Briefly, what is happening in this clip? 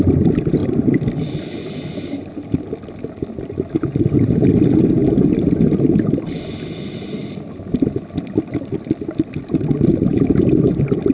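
Scuba diver's regulator breathing, heard underwater.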